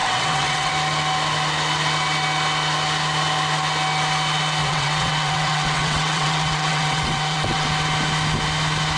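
24-volt DC cooling fans in a shed's exhaust system, an attic fan and an inline duct fan, running with a steady whir and hum. A deeper hum joins about half a second in.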